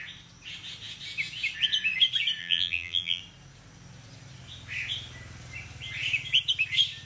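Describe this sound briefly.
A caged white (leucistic) red-whiskered bulbul singing.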